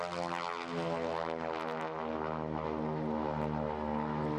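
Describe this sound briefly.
Beech 18 twin-engine propeller plane making a low pass, its two radial engines running at high power. The engine note drops in pitch as it passes.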